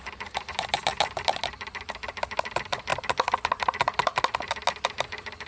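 Near-boiling sodium hydroxide solution in a glass beaker crackling and popping as sodium iodide is tipped in. It is a rapid, irregular run of small clicks.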